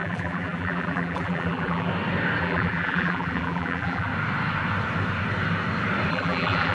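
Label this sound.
jet airliner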